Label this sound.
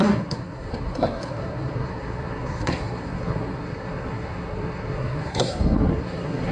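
hum and knocks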